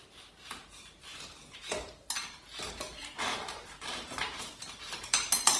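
Hand scraper blade scraping old silicone sealant out of a shower joint in a run of short, irregular strokes, getting louder and quicker near the end. The sealant has been softened with WD-40 and is coming off easily.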